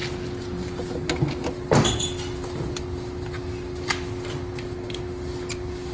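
Jump-starter clamps and cables being handled and clipped onto the fire truck's batteries: a few sharp clicks and clacks, the loudest about one and a half seconds in, over a steady hum.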